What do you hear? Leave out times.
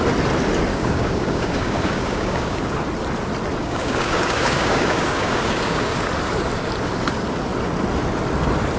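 Small sea waves washing and splashing over shoreline rocks, swelling in several surges.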